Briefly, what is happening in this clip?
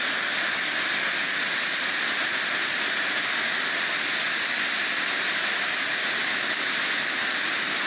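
Several Pyroshine GF01 ground fountain fireworks burning together, giving off a steady, loud spark-spraying hiss.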